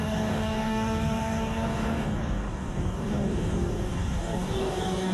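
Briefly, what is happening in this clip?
Racing kart engine run hard at high revs.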